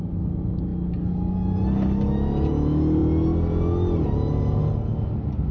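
Dodge Charger SRT Hellcat's supercharged 6.2-litre HEMI V8 accelerating hard at highway speed, heard from inside the cabin. The engine note and the supercharger whine rise steadily for about four seconds, then fall away.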